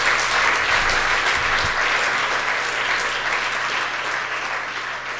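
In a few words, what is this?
applause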